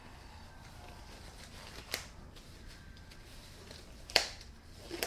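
Purple disposable gloves being pulled onto the hands: faint rubbery rustling with three sharp snaps of the cuffs, the loudest about four seconds in.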